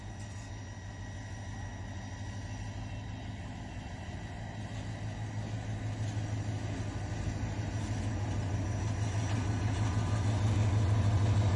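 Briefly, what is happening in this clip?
Diesel-electric locomotive hauling a passenger train past.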